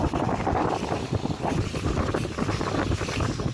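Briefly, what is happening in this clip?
Wind buffeting the microphone in irregular gusts on the open deck of a moving passenger ferry, over the rush of water along the hull.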